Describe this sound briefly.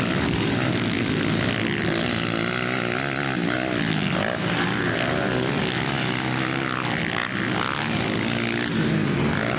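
Several 230 cc motocross bikes racing, their engines revving up and down in pitch continuously as they ride the dirt track.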